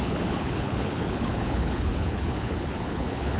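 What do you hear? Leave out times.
Sea waves surging and foaming in a narrow rock cleft: a steady rushing noise that slowly swells and eases.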